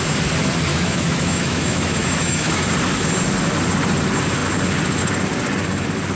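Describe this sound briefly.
Marine One, a Sikorsky VH-3D Sea King helicopter, running on the ground with its main rotor turning.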